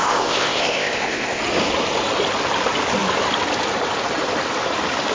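Small forest stream flowing, a steady rushing of water.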